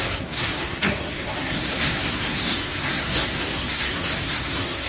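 Pot of mussel soup simmering, a steady bubbling of the broth around the shells, with one light click about a second in.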